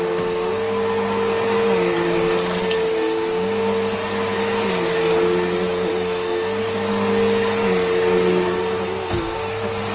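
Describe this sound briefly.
Bissell bagless upright vacuum cleaner running on carpet, its steady motor whine shifting slightly in pitch with each push and pull stroke.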